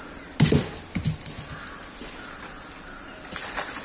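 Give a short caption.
A coconut dropped from the palm hits the ground.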